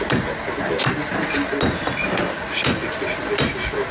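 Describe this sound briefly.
A butcher's cleaver chopping goat rib meat on a wooden log chopping block.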